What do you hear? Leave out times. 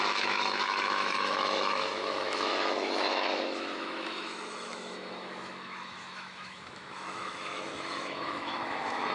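Vintage piston-engined propeller aircraft flying past.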